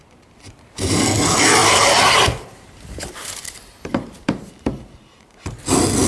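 Wooden rebate plane taking shavings along a wooden strip to widen a V-groove. One stroke about a second in lasts a second and a half, getting louder before it stops sharply. A few light knocks follow, then a second stroke starts near the end.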